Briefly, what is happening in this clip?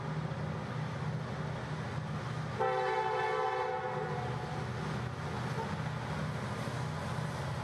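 Freight train diesel locomotives passing close, engines running and wheels rumbling.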